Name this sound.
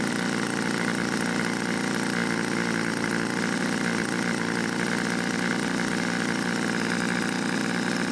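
model airplane engine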